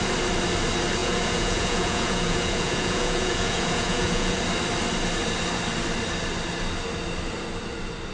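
Grain hopper wagons of a freight train rolling past on the rails: a steady rolling rail noise with a few thin steady tones in it. It grows uneven and eases off near the end as the last wagons go by.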